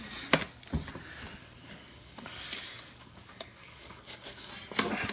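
Packing tape on a cardboard box being scratched and picked at with a pen to cut it open: faint rubbing and scraping with a few sharp crackles and clicks.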